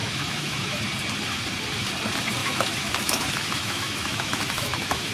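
Small clicks and scrapes as a cucumber is trimmed and peeled with a hand peeler. They come in two clusters, around the middle and near the end, over a steady hiss.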